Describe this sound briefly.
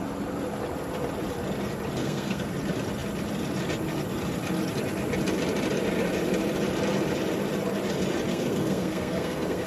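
A 7½-inch gauge ride-on locomotive running steadily along snowy track, pushing a Russell snowplow.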